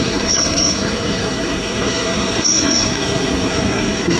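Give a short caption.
Train moving slowly through a station behind a Class 09 diesel shunter: a steady diesel engine drone with scattered clicks and knocks from the wheels and carriages.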